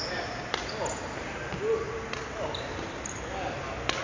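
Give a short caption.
Badminton rally.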